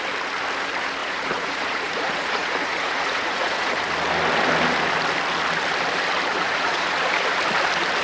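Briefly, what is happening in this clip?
Stream water rushing steadily through a narrow channel.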